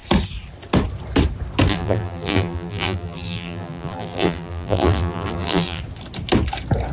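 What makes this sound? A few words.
woodpecker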